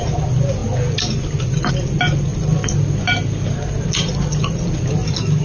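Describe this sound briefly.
A spoon and fork clinking and scraping against a plate while eating: about eight sharp, separate clinks, over a low steady hum.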